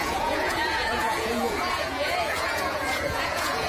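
Many children chattering at once in an overlapping babble of voices, with no single voice standing out.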